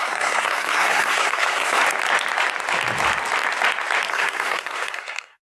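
Applause from a roomful of people, dense clapping that fades and then cuts off abruptly about five seconds in.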